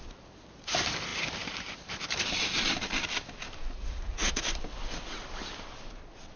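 Rustling and scraping of a nylon tarp and puffy jacket as a stick tarp pole is handled in snow, with scattered small clicks and knocks. After a brief lull near the start, the rustling runs unevenly and grows louder and softer in spells.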